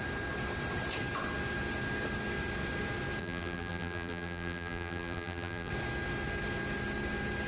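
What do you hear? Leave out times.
Three-roll angle bending machine running steadily, a constant hum with a steady high whine.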